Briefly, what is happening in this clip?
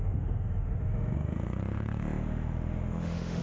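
Zontes 350E scooter's single-cylinder engine running under the rush of riding wind as the scooter slows.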